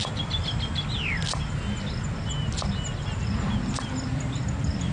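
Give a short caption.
Knife chopping green vegetables on a round wooden cutting board.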